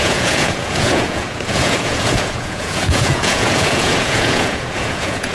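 Dry leaves and brittle twigs rustling and crackling as they are grabbed and pulled by hand, in a run of short scratchy bursts with a few sharp snaps.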